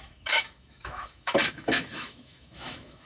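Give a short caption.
Spoons and plates clattering and scraping as people eat.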